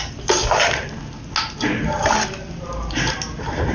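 A spoon stirring cooked rice and dry fruits in a metal pot: soft scrapes and a few light clicks against the pot.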